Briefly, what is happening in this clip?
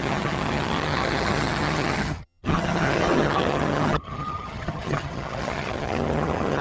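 Steady rushing of flowing stream water.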